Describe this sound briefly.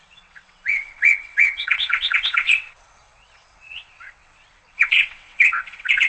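A bird singing.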